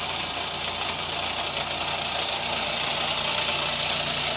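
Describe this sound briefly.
SHARC PC400 plastic crusher running and grinding SAN and PP plastic pieces fed into its hopper: a loud, steady mechanical noise.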